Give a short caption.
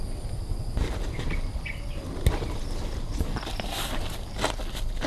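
Outdoor rural ambience: insects keep up a steady, high-pitched drone.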